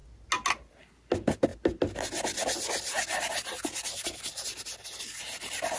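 A round paintbrush scrubbed over a paper model roof sheet, working dry weathering powder into it: a steady, dry, scratchy rubbing, after a few sharp taps in the first two seconds.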